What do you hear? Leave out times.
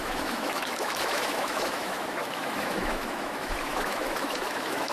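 Steady trickling and bubbling water with small scattered pops and clicks as a cardboard model ship takes on water and settles lower.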